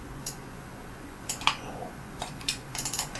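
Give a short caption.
Scattered computer keyboard key presses and mouse clicks at an irregular pace.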